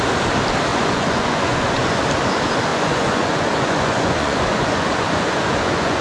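Steady rushing of a shallow river tumbling over rocks in a riffle, an even noise that does not change.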